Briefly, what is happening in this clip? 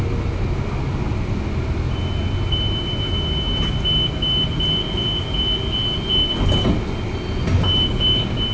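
Moderus Beta MF15 AC tram running along the track with a loud low rumble.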